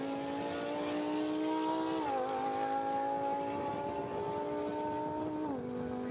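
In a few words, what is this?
car engine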